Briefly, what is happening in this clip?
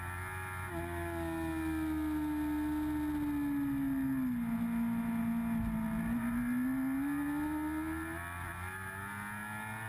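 Racing motorcycle engine at high revs, heard from a camera mounted on the bike at race pace.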